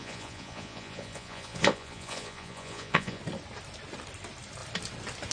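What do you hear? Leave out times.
A person eating fried samosas in a hurry: the pastry crackles faintly as it is bitten and torn apart, with a few sharp clicks over a light steady hiss.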